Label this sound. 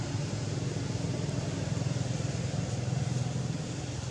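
vehicle engine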